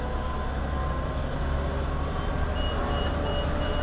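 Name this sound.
bus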